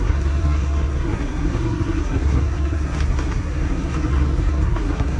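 A boat's inboard marine diesel engine running steadily under way: a deep, even drone with a constant hum above it.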